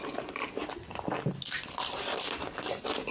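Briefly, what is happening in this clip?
A man chewing mouthfuls of soft desserts (cream cake and mochi) with wet clicks and smacks of the mouth, and sharper, louder crunches or clicks now and then.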